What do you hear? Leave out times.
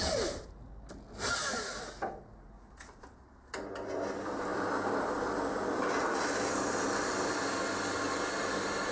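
Handheld electric drill run in a few short trigger bursts, its motor pitch sliding up and down as it speeds up and spins down, spotting dimples through cast bearing-cap holes into a zamak casting.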